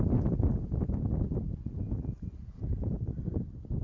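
Leaves rustling and pots scuffing as potted seedlings are pushed about by hand, with wind buffeting the microphone in an uneven, irregular rumble.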